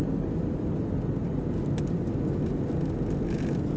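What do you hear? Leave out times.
Airliner cabin noise beside the wing: the jet engines and rushing air make a steady low rumble during final approach.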